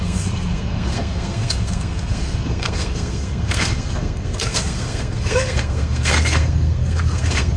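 An old 26-inch Schwinn mountain bike being lifted and turned by hand, its parts giving scattered light clicks and rattles over a steady low rumble.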